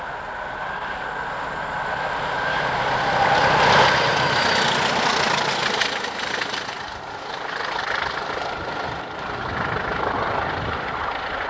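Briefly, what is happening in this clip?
Several British Rail Class 20 diesel locomotives, with English Electric eight-cylinder engines, running and passing.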